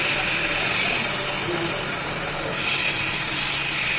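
Hot air rework station blowing a steady hiss of air through its nozzle, set to 340 °C with the airflow at 40, heating a phone board's metal shield to loosen it for lifting off.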